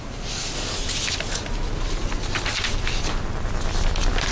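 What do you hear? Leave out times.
Stiff paper and cardboard rustling and crackling in short bursts as a folded sheet of paper is handled and unfolded over an open cardboard box.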